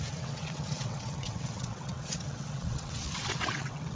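Footsteps rustling through tall grass at a canal edge, a few soft brushes and steps spread through, over a steady low hum.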